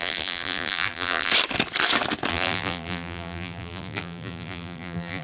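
Baseball card pack wrapper being torn open and crinkled in the hands, a dense crackling that lasts about three seconds, then quieter handling of the cards with a few small clicks.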